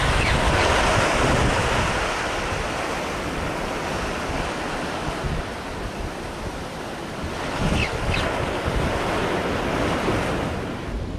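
Sea surf washing and breaking against jetty rocks, with wind buffeting the microphone. The surge is heaviest at the start and swells again about seven and a half seconds in.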